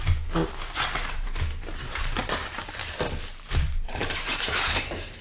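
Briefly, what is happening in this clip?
Foil packs of Topps Mini Chrome football cards and their cardboard hobby box being handled: the box is torn open and the packs are pulled out and set down. It comes as a run of irregular crinkles and rustles.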